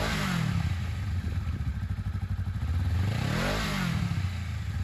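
2018 Honda Rebel 500's parallel-twin engine idling and blipped twice with the throttle, about half a second in and again about three and a half seconds in, the pitch rising and falling back to idle each time.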